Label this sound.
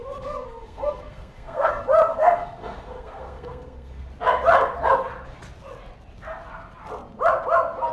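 dog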